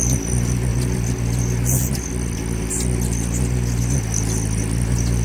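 Hummingbird wings humming as the birds hover and come and go at the feeders: a low steady buzz that shifts in pitch about four seconds in, with a thin high whine above it and a few short sharp chips.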